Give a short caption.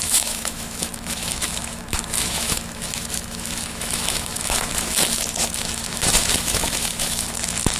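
Bubble wrap being popped by hand: sharp pops at irregular intervals, four of them much louder than the rest, amid the crinkling of the plastic sheet as it is twisted and squeezed.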